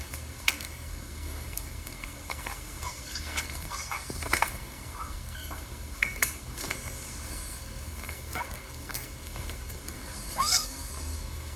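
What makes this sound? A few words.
kitten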